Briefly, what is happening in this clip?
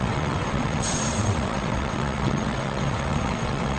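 A 1990 Ford L8000 dump truck's 7.8-litre inline-six diesel engine running steadily, swelling louder a few times.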